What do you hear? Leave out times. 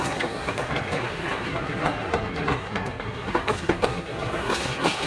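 A steam-hauled train of old passenger carriages rolling past close by, its wheels clicking over the rail joints.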